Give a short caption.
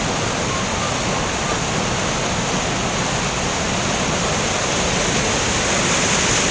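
Water rushing over a concrete canal spillway into churning whitewater.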